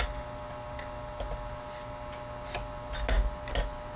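A handful of light metallic clicks and knocks from a large sliding caliper being handled and set against the spark plug caps of a twin-cylinder engine, with two louder knocks a little after three seconds in, over a faint steady electrical hum.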